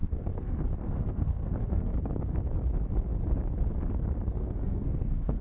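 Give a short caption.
Marflex XN 1600 sprayer's engine running steadily under heavy wind rumble on the microphone while its boom hydraulics fold the boom.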